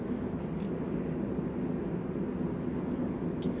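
Steady road and tyre noise heard inside the cabin of a Tesla electric car driving along a street.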